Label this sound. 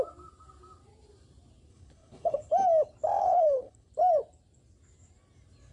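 spotted dove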